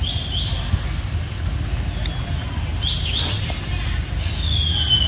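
Outdoor ambience: a steady low rumble, like wind on the microphone, with short high animal chirps, mostly two in quick succession, and one longer call falling in pitch near the end.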